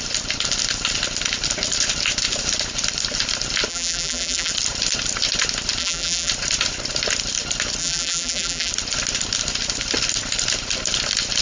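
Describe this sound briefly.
Underwater crackle of snapping shrimp: a dense, steady patter of sharp clicks, heard through the camera's housing on a rocky seabed.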